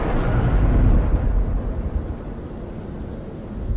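A low, dark rumble used as an eerie ambient sound bed, swelling over the first second and then slowly fading.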